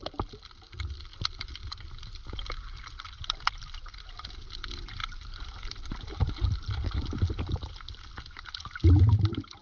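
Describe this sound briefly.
Water sloshing and gurgling close to the microphone.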